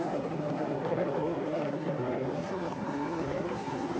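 Workshop machinery in a spray-painting shop running with a steady, even noise.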